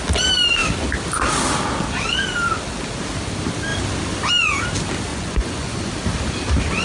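Kittens mewing: four faint, high-pitched mews that rise and fall, spaced a couple of seconds apart.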